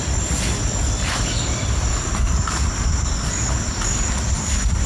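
Insects chirring in a steady high-pitched drone, with a low rumble underneath.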